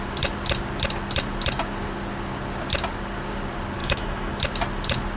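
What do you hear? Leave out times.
Computer mouse button clicking: sharp single clicks at an irregular pace, often two in quick succession, over a faint steady hum.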